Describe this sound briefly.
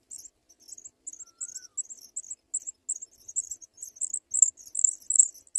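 Pipit nestlings begging.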